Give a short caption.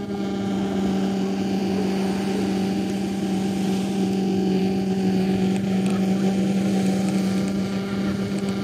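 Steady low hum with fainter higher overtones.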